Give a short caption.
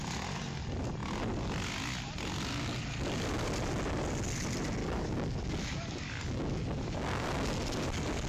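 Off-road dirt-bike engine revving as the bike rides up a dirt track and passes close by, under heavy wind buffeting on the microphone.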